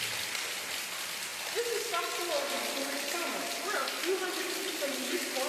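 Groundwater running and dripping down a rock face from a fault zone in a rock tunnel, a steady splashing hiss. A woman's voice joins it about one and a half seconds in.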